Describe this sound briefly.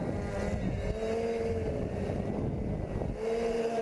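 DJI F450 quadcopter's motors and propellers whining steadily, the pitch rising and falling as the throttle changes.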